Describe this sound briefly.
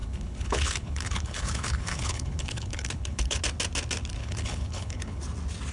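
Thin stamped tissue paper crinkling and rustling as it is handled and tilted, with scattered light taps and patter from embossing powder being sprinkled from a small shaker, over a low steady hum.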